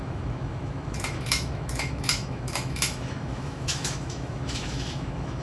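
1987 Hunter Biarritz ceiling fan switched to high speed, its motor running with a steady low hum. A string of light metallic clicks comes from about a half to four and a half seconds in, the pull chain rattling after being pulled.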